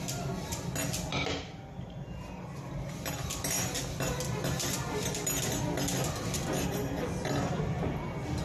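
Wooden rolling pin rolling out soft semolina roti dough on a granite countertop, with irregular sharp knocks and clacks as the pin meets the stone.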